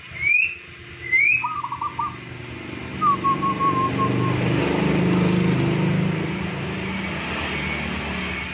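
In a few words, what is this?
zebra dove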